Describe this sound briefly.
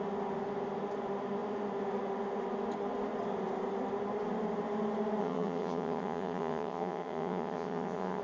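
A large swarm of honey bees clustered on a hive front, humming steadily as one low, even drone with a clear pitch.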